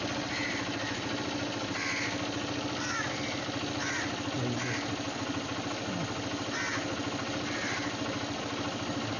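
A crow cawing repeatedly, about eight short caws spaced irregularly, over a steady low hum.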